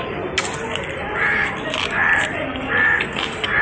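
A crow cawing four times, evenly spaced under a second apart, over a few sharp clicks from chewing.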